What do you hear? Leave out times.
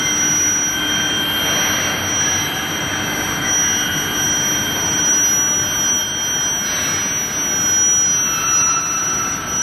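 A steel-bar induction hardening and tempering line running: a steady, high-pitched whine of several held tones from the induction heating equipment over the hum and rumble of the roller-drive motors.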